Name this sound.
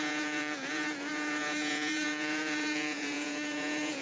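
brush cutter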